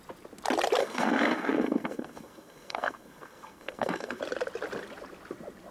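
Water splashing and sloshing at the side of an inflatable boat in a few irregular bursts, the biggest about half a second in.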